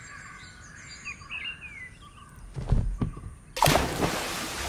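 Birds chirping softly, then two low thuds about two and a half seconds in. About three and a half seconds in comes a sudden loud splash of water into a puddle, followed by a steady hiss.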